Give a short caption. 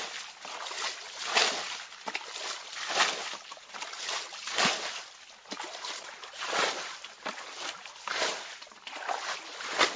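Muddy water sloshing and splashing as a plastic container scoops it up and flings it out.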